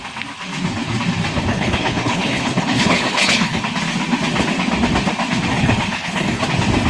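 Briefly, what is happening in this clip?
Express passenger train running at speed, heard from an open coach door: a steady rumble and rattle of the coach, with the clickety-clack of the wheels over rail joints.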